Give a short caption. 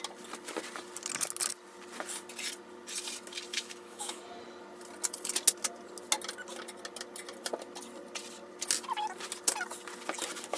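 Scattered small clicks, taps and rattles of metal frame parts and fittings being handled during flat-pack assembly of an IKEA VITTSJÖ laptop table, over a steady faint hum.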